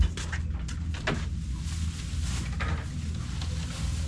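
Fresh-cut grass rustling as it is tipped from a plastic basket into a wooden feed trough, with a low thump at the start and a sharp knock about a second in, over a steady low rumble.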